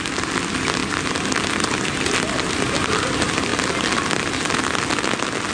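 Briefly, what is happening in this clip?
Steady rain falling, with many sharp individual drop hits close by over an even hiss.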